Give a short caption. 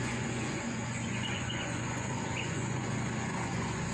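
Outdoor ambience.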